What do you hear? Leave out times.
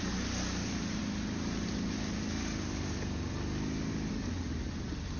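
Quad bike's engine running at low speed, its pitch rising and falling with the throttle, with intermittent splashing and hiss from the tyres going through mud and puddles.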